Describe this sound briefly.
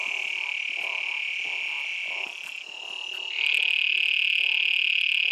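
Toad calling.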